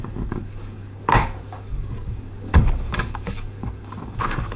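Knocks and light clatter of hand tools being handled and set down on a wooden tabletop while flux is put on a stained glass lead joint: a sharp knock a little over a second in, another near three seconds, and small ticks between.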